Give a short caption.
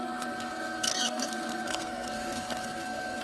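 Cardboard shipping box being opened and lifted off a foam-packed 3D printer: scattered scrapes, rustles and knocks.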